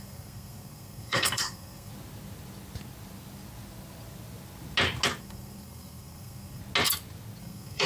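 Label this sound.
bird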